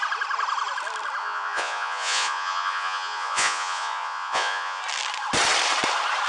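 Commercial fireworks going off, about half a dozen sharp bangs, the loudest a close burst with crackle about five and a half seconds in. A fast warbling siren tone sounds underneath throughout.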